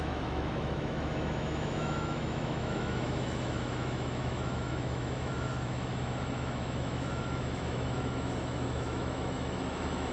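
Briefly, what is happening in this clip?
BelAZ 75710 diesel-electric mining dump truck, powered by twin MTU 16-cylinder diesels, driving past with a steady low drone.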